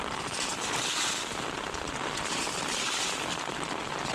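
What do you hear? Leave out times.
Muddy water being bailed with a plastic bucket.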